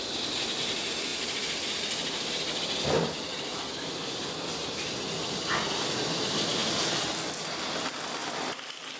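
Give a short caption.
Homemade chain-reaction machine running: a steady rolling, rattling noise of parts and marbles moving along its tracks, with a few sharp knocks.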